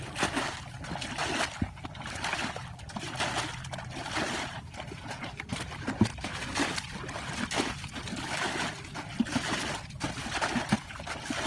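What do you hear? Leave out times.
Plastic buckets scooping and tipping out muddy water in a shallow ditch, the ditch being bailed out.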